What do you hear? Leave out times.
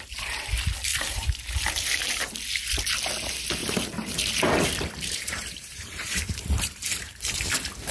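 Stones and plastic sheeting being moved by hand: scattered rustling, crinkling and knocks.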